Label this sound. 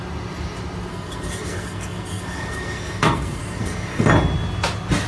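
toolbox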